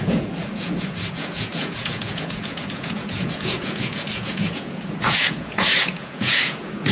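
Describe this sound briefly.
Pencil eraser rubbing back and forth over pattern paper, cleaning off pencil lines. There is a steady faint scratching.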